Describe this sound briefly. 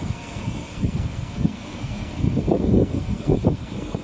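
Berlin U-Bahn train running over the tracks: a low, uneven rumble that swells and fades.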